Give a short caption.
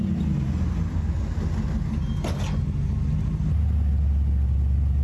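Off-road rock crawler's engine running under load, its pitch rising and falling as it is revved over the trail.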